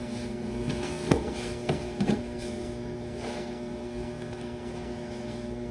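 A few short knocks and clicks, between about one and two seconds in, as a portable welding machine's brass threaded cable connector and plastic housing are handled and fitted together. A steady low hum runs underneath.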